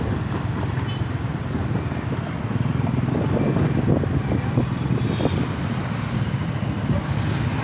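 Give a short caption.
Motorcycle engine running steadily while riding in town traffic, with wind buffeting the microphone.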